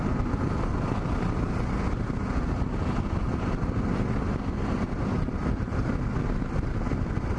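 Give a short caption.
Wind rushing over the microphone of a motorcycle at highway speed, with the Yamaha XT660Z Ténéré's single-cylinder engine running steadily underneath.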